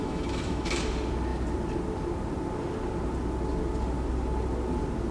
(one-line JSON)
{"title": "berlin, friedelstraße: stromkasten - the city, the country & me: electrical pillar box", "date": "2010-08-12 03:11:00", "description": "the city, the country & me: august 12, 2010", "latitude": "52.49", "longitude": "13.43", "altitude": "45", "timezone": "Europe/Berlin"}